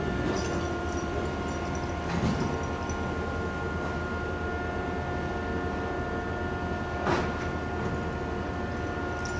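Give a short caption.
Heavy construction machinery running steadily, a low diesel hum with a steady high-pitched whine.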